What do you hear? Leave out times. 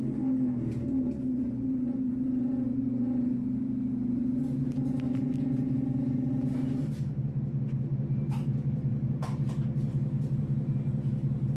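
Scania OmniCity bus's diesel engine and drivetrain heard from inside the passenger saloon while the bus drives, its note changing pitch a few times as it goes through the gears.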